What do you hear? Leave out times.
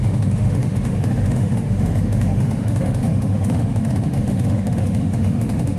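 Hot-rodded car engines rumbling steadily at low speed as show cars roll slowly past, among them a big-block Chevy Nova SS 396 drag car.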